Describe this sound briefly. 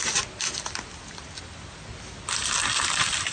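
Small plastic bags of square diamond-painting drills crinkling and rustling as they are handled.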